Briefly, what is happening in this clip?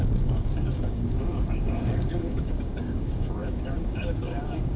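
Steady, loud low rumble of a car's road and engine noise heard inside the cabin at highway speed.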